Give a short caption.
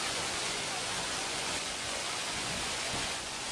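Water cascading over rocks in a small waterfall, a steady close rush of white water.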